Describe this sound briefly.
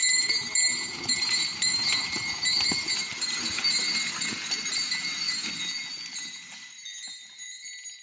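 A pair of oxen hauling logs through the forest.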